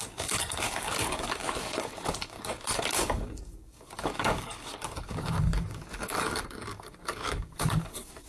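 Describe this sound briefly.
Clear plastic blister tray of an action-figure package being handled and turned over, crackling and clicking with irregular knocks and rustles.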